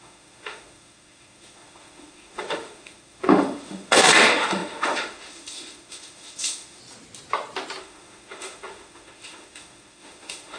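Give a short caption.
Hard plastic armor parts being handled and knocked against a wooden tabletop.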